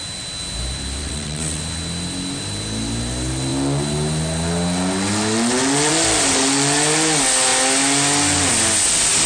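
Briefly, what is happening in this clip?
BMW F80 M3's twin-turbo straight-six through an Armytrix cat-back valvetronic exhaust, run on a chassis dynamometer.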